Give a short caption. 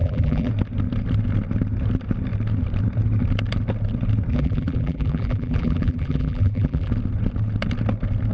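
Steady low rumble of wind and rolling vibration picked up by a GoPro mounted on a cyclocross bike riding over grass and dirt, with a few sharp knocks as the bike hits bumps.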